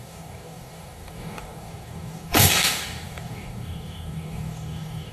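A single shot from a scoped hunting rifle: one sharp crack about two seconds in, dying away over about half a second.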